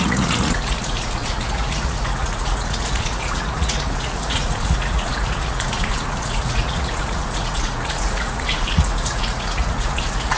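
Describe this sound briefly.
Light dripping water: many small, scattered drips over a steady low rumble.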